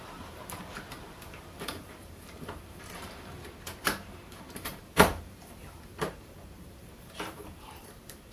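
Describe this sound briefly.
Irregular metal clicks and knocks of a tubular lever lockset being handled and fitted on a door, with one sharper knock late on.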